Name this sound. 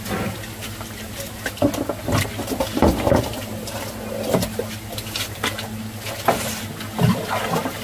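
water pouring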